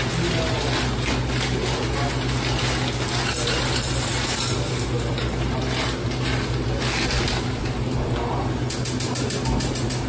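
Kitchen handling sounds: pots and utensils knocked and shifted about, over a steady low hum, with a quick run of about ten sharp clicks near the end.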